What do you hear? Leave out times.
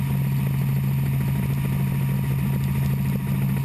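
Helicopter in flight, heard from inside the cabin: the rotor and engine run in a loud, steady, unbroken drone.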